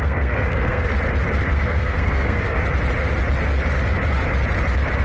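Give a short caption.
Muthyaladhara waterfall, about 70 metres high, in heavy monsoon flow: a loud, steady rush of falling water, heaviest in the deep end.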